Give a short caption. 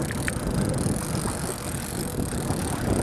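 Steady low rumble of wind and water noise at the stern of a trolling boat while a lake trout is netted.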